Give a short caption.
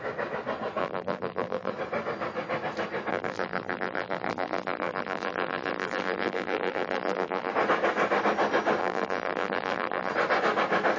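Steam locomotive exhaust beats, a fast, even chuffing that grows steadily louder as the train approaches under steam.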